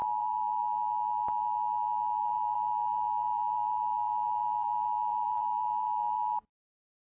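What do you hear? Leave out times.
Emergency Alert System attention signal: a loud, steady two-tone alarm of two close pitches sounded together.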